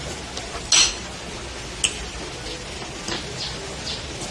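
A metal utensil knocking against a ceramic plate: one sharp loud click about half a second in, a fainter one a second later, then a few faint ticks.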